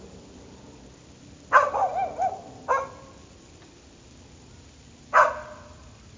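A dog barking three times in single barks, about one and a half, two and a half and five and a half seconds in. The first bark runs into a short wavering whine.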